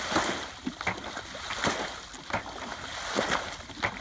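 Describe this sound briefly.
Muddy paddy water being bailed with a plastic bucket, scooped and flung out.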